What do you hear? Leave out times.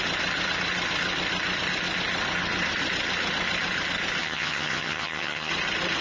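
Band sawmill machinery running steadily with a constant mechanical drone.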